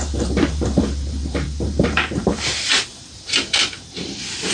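Scattered light clicks and knocks of a Honda ATV's metal front-suspension parts (A-arms and their pivots) being rocked and handled, over a low hum that stops about three seconds in. The pivots have new bushings and bearings and show no play.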